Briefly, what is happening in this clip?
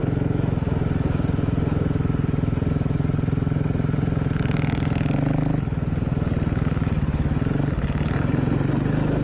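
Dirt-bike engine of a snowbike running under way.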